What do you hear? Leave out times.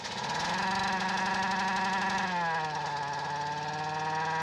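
Small gas engine on a System 1 seed jet being started.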